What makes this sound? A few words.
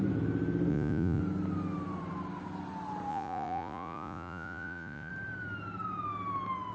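ambulance siren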